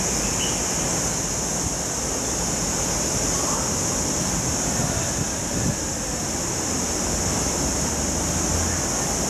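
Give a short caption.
MTR East Rail line MLR electric multiple unit running through a station without stopping, a steady loud rumble of motors and wheels on rail.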